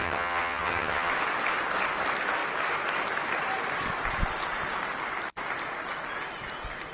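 Audience applauding, a steady patter of many hands that slowly dies down near the end.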